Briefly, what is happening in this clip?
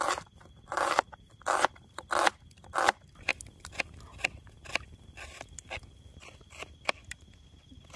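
Knife chopping food on a cutting board.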